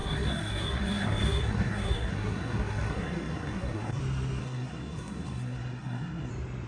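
A motor vehicle's engine running, a steady low hum that eases slightly about halfway through.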